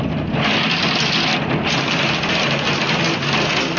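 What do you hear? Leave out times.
Hailstorm: hailstones pelting a glass roof and the ground, a dense, continuous clatter of countless small hits.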